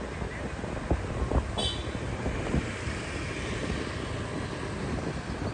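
Street traffic and road noise heard on the move: a steady low rumble of engines, tyres and wind. There are a couple of sharp knocks about a second in and a brief high beep soon after.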